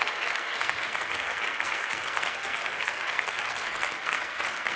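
A large audience applauding steadily, many hands clapping at once, part of it a standing ovation.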